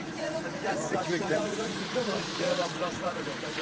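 Indistinct voices of several people talking, over a steady background hiss.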